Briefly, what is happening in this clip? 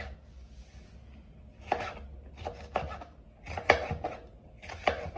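Kitchen knife chopping a yellow bell pepper into cubes on a white cutting board: irregular knocks of the blade striking the board, some coming in quick pairs or threes.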